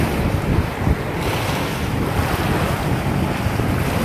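Steady wind buffeting the phone's microphone, a fluctuating low rumble over an even rush of wind and small waves washing on a gravel shore.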